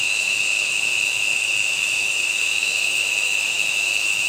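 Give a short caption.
Night insect chorus: a steady, continuous high-pitched shrill from many insects, with fainter layers at higher pitches.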